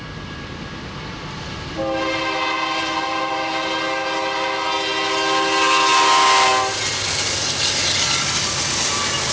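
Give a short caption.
Diesel freight locomotive horn.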